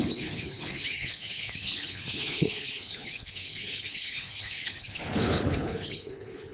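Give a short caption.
Small caged parrots chirping and twittering in a dense, unbroken high-pitched chatter.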